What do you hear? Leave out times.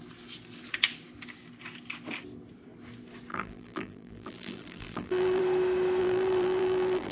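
Cordless impact wrench driving the forcing screw of a tie rod end puller to separate the tie rod end from the steering knuckle.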